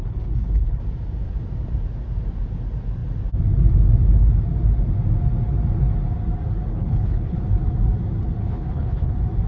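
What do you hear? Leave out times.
Steady low road rumble of a moving car heard from inside the cabin.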